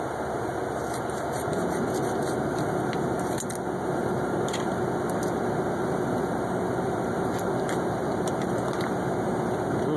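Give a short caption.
Steady low mechanical hum with a faint steady tone running through it, and a few faint sharp clicks scattered across it.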